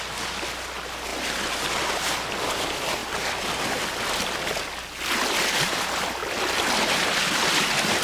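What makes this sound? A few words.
water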